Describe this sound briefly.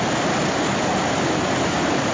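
Tidal rapids running at an extra-large flood tide: a steady rush of whitewater from a breaking standing wave.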